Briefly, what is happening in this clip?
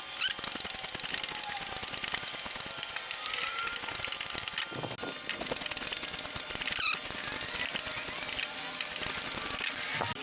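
Metal hand plane shaving wood in repeated quick strokes, each a short hiss of the blade cutting, with knocks as the plane is drawn back.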